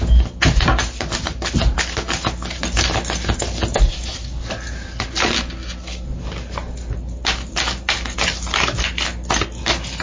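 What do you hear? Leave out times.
A deck of tarot cards shuffled by hand: a quick, uneven run of small clicks and slaps of card against card, thinning out briefly now and then.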